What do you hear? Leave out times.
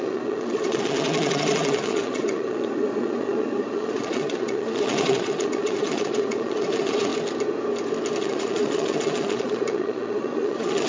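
Pfaff 1245 industrial walking-foot sewing machine: its clutch motor hums steadily throughout while the needle stitches in repeated short runs as the pedal engages the clutch.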